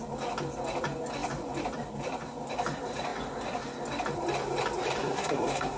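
Domestic electric sewing machine stitching a seam through fabric: a steady motor hum under a quick, even run of needle strokes.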